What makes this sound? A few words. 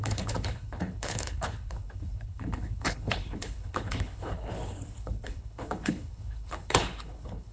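bar clamp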